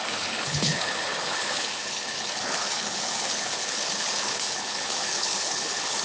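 Thick cubes of Jeju black pork sizzling steadily on a tabletop barbecue grill, with one short knock about half a second in.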